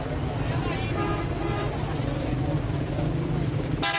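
Busy outdoor livestock-market din: a steady low vehicle-engine hum under a constant wash of noise, with scattered crowd voices faintly in the background.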